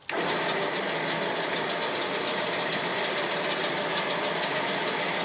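A motor starts up suddenly and runs steadily under load while a pickup truck is pulled toward a car trailer.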